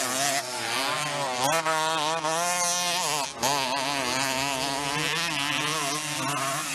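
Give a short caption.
Several small two-stroke dirt bike engines, Pionier-class racing motorcycles, revving hard as they pass. Their overlapping engine notes rise and fall as the riders open and shut the throttle.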